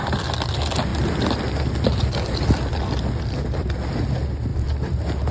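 Handling noise on a phone's microphone: muffled rubbing and a steady low rumble, with a few faint clicks.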